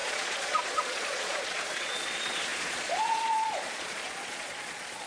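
Studio audience applauding, with a held whistle rising and falling about three seconds in; the clapping fades off toward the end.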